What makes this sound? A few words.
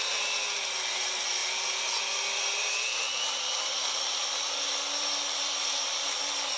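belt file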